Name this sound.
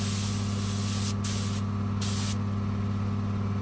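spray gun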